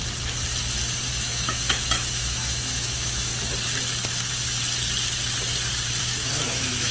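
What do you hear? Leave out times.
Food sizzling steadily in a frying pan, with a few light clicks of a utensil against the pan.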